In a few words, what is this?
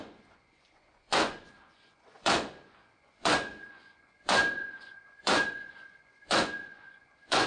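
security screen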